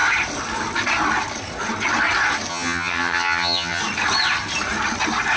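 Hand milking a cow: streams of milk squirting from the teats into a plastic bucket in a steady rhythm, about one squirt a second.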